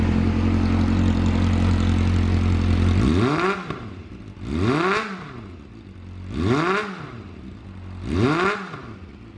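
Kawasaki ZRX400's water-cooled four-cylinder engine idling steadily through a Nojima full exhaust. About three seconds in, the throttle is blipped four times, roughly every second and a half, each rev rising and falling back.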